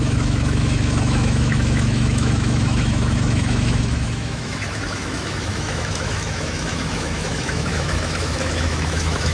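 Steady trickle and splash of water from a garden koi pond's small waterfall. A low hum sits under it for the first four seconds or so, then fades out.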